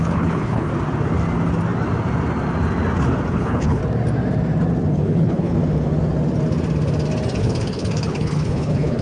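Sierra Sidewinder spinning coaster car rolling along its steel track: a steady rumble with one sharp knock about three seconds in.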